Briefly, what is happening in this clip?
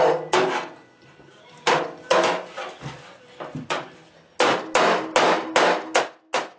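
Body hammer striking the 1963 Chevy C10's steel fender against a dolly held behind the panel, to work out dents and high spots. The blows are sharp and metallic, each with a short ring.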